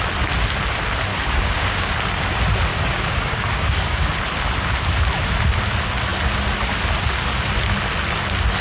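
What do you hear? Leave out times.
Pond fountain spray falling back onto the water in a steady splashing hiss, with an uneven low rumble underneath.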